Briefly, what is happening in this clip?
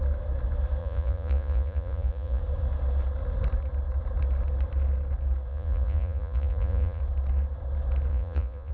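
Wind rushing over the microphone of a GoPro on a moving road bike.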